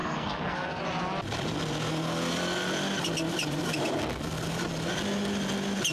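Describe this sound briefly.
Rallycross cars racing: engines revving up and down through the gears, with tyres skidding.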